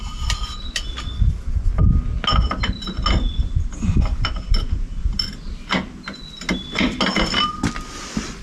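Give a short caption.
Metallic clinking, tapping and short ringing pings of steel wheel-end parts being handled inside a heavy truck's wheel hub while the wheel bearing is checked for looseness.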